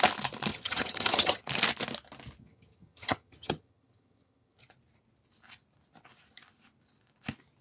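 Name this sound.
foil wrapper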